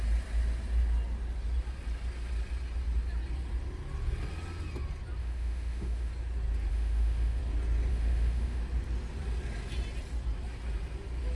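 Steady low rumble of a car's engine and road noise heard from inside the cabin as the car creeps along in slow, heavy traffic.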